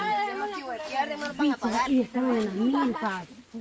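Women's voices talking among themselves, not clearly worded, over a steady faint high-pitched hiss.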